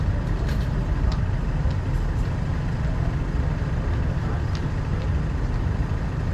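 Steady low rumble of a car driving on wet city streets, with a few faint scattered ticks.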